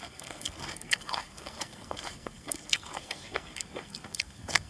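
Close mouth sounds of people eating spicy glass-noodle seafood salad with raw vegetables: irregular crisp crunches and wet clicks of chewing.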